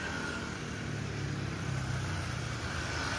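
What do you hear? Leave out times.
Steady low rumble of airliner jet engines at low taxi power, mixed with airport ground vehicles.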